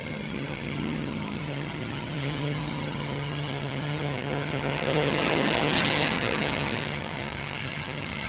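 Engine sound of a passing motor vehicle. It grows louder to a peak about six seconds in, then fades.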